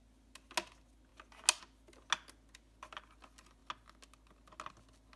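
Irregular hard-plastic clicks and taps from a Playskool Big Frank toy figure being handled and its hinged chest panels shut, with about a dozen sharp clicks, the loudest a little under two seconds in.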